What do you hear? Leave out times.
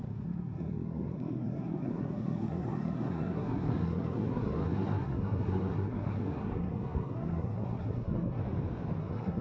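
Kymco SZ150 scooter's engine running on the move in traffic, with wind on the microphone.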